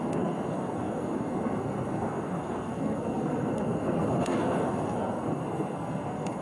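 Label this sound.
golf club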